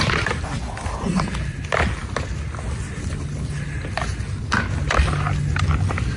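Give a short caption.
Goats butting heads in play, their horns clacking together in several sharp knocks at irregular intervals.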